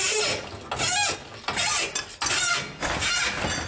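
Hand wrenches turning rusty exhaust flange bolts under a car: a run of about six short metallic ratcheting strokes with squeaks.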